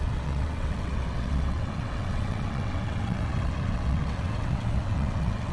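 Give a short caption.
Tractor diesel engines running at a steady speed while a tractor-drawn pumpkin seed harvester works.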